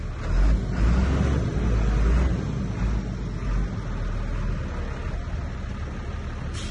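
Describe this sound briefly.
Heavy diesel earthmoving machinery running and working under changing load, its low engine drone rising and falling, with several brief sharp bursts along the way.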